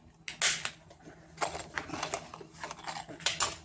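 Hands handling fishing tackle on a table: a series of short rustles and sharp clicks, the loudest about half a second in.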